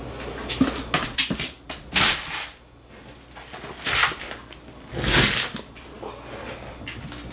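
A cat knocking over and rolling a plastic food jar on a hard floor: a quick run of sharp knocks, then longer scraping, rattling bursts as the jar tips and rolls, then softer scuffing.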